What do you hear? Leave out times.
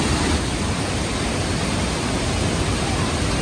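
Steady rush of water falling at the Krang Shuri waterfall.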